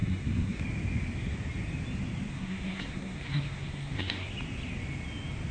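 Forest ambience: a steady low wind rumble with faint distant birdsong, and a few short, sharp chips or clicks around the middle.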